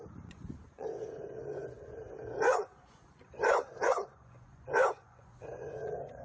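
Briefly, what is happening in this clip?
A dog barking repeatedly: about fifteen short, sharp barks at uneven intervals, some in quick pairs.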